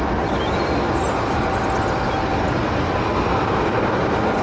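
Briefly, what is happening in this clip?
Airbus A321neo's CFM LEAP-1A turbofans at take-off thrust during the take-off roll.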